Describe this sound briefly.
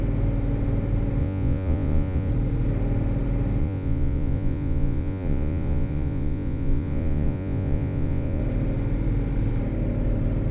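A 2006 Isuzu LT133P bus's diesel engine running.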